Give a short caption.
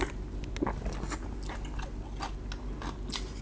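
A person eating beef noodle soup.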